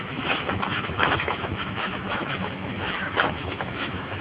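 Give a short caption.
A horse nosing into the mouth of a feed bag.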